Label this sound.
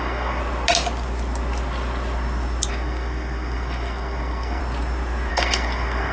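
spoon and bowl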